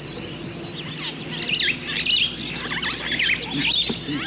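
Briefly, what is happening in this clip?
Birdsong.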